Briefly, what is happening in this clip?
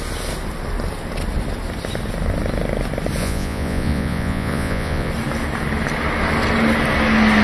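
Tortoiseshell cat purring steadily while being stroked.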